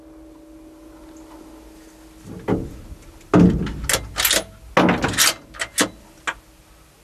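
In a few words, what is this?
rifle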